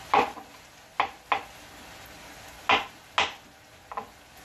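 Kitchen knife slicing button mushrooms on a plastic cutting board: about six sharp knocks of the blade striking the board, irregularly spaced.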